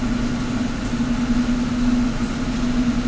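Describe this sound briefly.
Steady machinery hum from an anaerobic digester's sludge recirculation pump and digester-gas compressor running together, circulating the sludge to keep the digester mixed.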